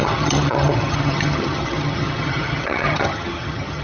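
Wooden agarwood bead bracelets clicking and knocking together as they are handled: a handful of short, sharp clicks, the loudest at the start and about three seconds in, over a steady low hum.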